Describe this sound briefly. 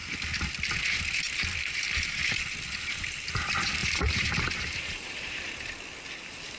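Mountain bike riding down a rocky, gravelly trail: tyres crunching over stones.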